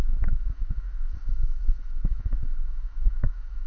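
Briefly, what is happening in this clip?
Inline skate wheels rolling over rough pavement in a continuous low rumble, with irregular knocks and rattles from the handheld camera pole.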